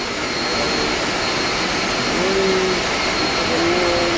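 Steady machinery noise of an air-conditioning chiller plant room, with the chiller units, compressors and pumps running, and a thin, steady high whine over it.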